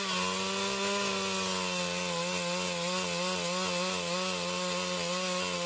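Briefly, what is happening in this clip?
Stihl MS 382 two-stroke chainsaw held at full throttle while ripping a log lengthwise.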